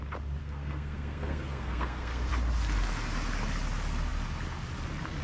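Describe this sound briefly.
Cars passing on a wet, slushy street, their tyres hissing on the road and swelling as they go by, with a low rumble of wind on the microphone.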